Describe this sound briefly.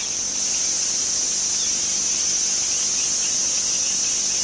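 Steady chorus of crickets or other insects, a continuous high-pitched drone, with a few faint short chirps scattered through it.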